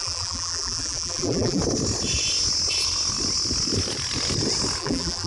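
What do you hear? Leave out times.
Distant tractor diesel engine running steadily under load as it pulls a cultivator through the field.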